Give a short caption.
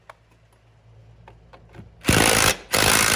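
Cordless power driver spinning a socket on a bolt, run in bursts.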